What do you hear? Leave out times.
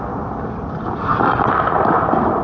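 Ice hockey pucks being shot at a goaltender: a steady run of sharp cracks as sticks hit pucks and pucks hit pads and boards, with skates and stick blades scraping the ice between shots.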